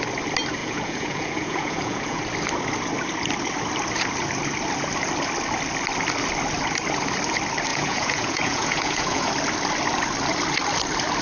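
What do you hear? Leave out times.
Steady trickling rush of water running at a swimming pool.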